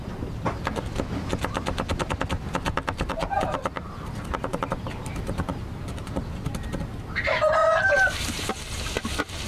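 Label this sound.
sizzling wok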